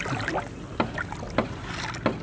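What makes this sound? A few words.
water splashing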